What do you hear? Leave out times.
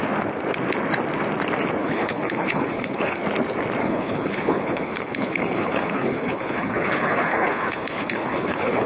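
Steady wind rush on the microphone and tyre noise of a road bicycle climbing along the road edge.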